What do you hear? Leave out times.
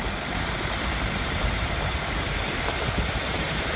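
Wind buffeting the phone's microphone as a steady, uneven low rumble.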